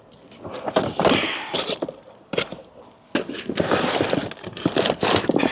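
Camping gear being handled and packed: irregular knocks and thuds mixed with rustling, in two stretches, the first starting about half a second in and the second about three and a half seconds in.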